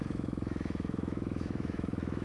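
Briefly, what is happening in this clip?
Kawasaki dirt bike's engine running steadily as it is ridden along the track.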